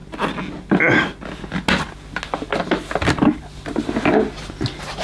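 Hard plastic clips on a Numatic Henry Hound vacuum's motor head being unlatched and the head lifted off its bin: a series of plastic clicks and clacks with handling noise, one clack louder about two seconds in.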